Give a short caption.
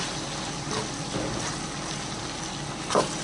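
Steel ladle scraping and stirring chicken and taro curry in a metal pot, over a faint steady sizzle as the curry is fried dry.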